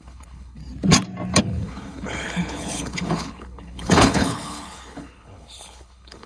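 Three sharp knocks, two close together about a second in and a louder one about four seconds in, over a low steady rumble that stops near the end.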